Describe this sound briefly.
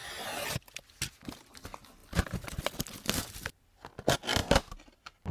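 Plastic shrink wrap being torn and peeled off a trading card box, crinkling and crackling in short bursts and snaps.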